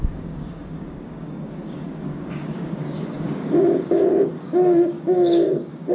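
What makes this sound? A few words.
dove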